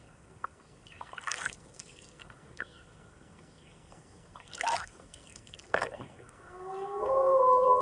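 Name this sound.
wolves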